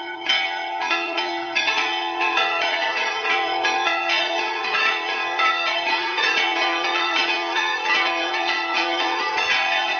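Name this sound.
church bells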